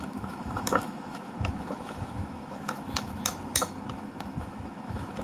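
Metal spoon stirring a thick gram-flour and aloe vera paste in a glass bowl, clinking and scraping against the glass at irregular moments.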